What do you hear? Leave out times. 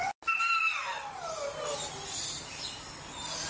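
Dogs whining and howling in shelter kennels: high, drawn-out cries that slide down in pitch, one after another.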